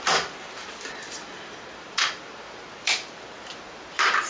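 Snow crab leg shells being cracked and snapped apart by hand: about five short, sharp cracks spaced out over several seconds, the last followed by a brief scraping hiss.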